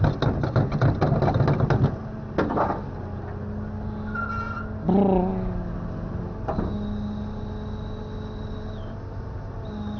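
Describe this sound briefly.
Tow truck's rear wheel-lift gear being handled.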